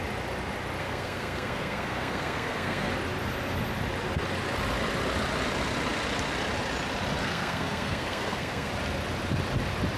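Steady street traffic noise with idling road vehicles, a single sharp click about four seconds in, and a few knocks near the end.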